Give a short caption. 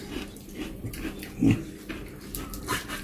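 A man eating malai prawn curry and rice with his fingers: soft chewing and mouth sounds, with small clicks of fingers and food on the plate.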